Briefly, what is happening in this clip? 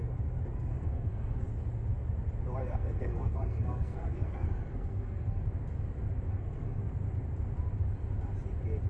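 Steady low engine and road rumble inside a truck cab cruising at highway speed, with voices heard faintly at a few moments.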